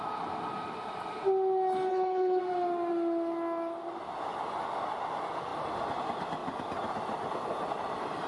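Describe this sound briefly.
WAP-4 electric locomotive approaching with a steady whine.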